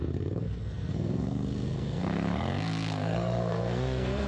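Sport quad (ATV) engines running. One quad revs up and pulls away up a steep sand slope, its engine note rising about two seconds in and then holding steady at high revs.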